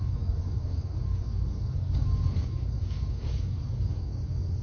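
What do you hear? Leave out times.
Steady high-pitched insect chorus trilling without a break, over a low steady rumble.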